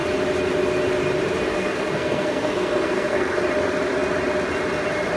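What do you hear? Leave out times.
A steady machine drone with a constant hum running through it, even in level throughout.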